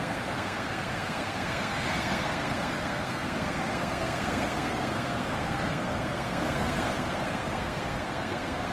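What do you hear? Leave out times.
Steady noise of wind and small waves on open sea water, with wind buffeting the microphone.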